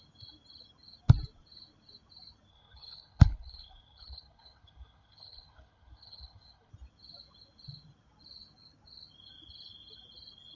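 Insects chirping: short high chirps about three a second over a steady high trill. Two sharp knocks stand out louder, about a second in and again two seconds later.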